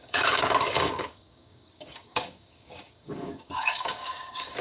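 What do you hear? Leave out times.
Freshly dug clams clattering against one another and their container as the catch is handled.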